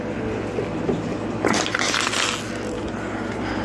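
Thin plastic water bottle crinkling and crackling as it is handled, in a short cluster of crackles about two seconds in.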